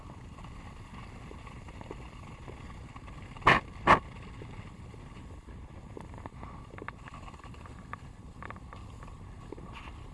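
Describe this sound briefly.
Steady rushing noise of a water ski skimming fast over the lake, with wind on a GoPro in its housing.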